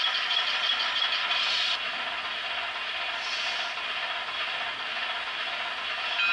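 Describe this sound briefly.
HO-scale Southern Pacific diesel switcher model running along the layout track.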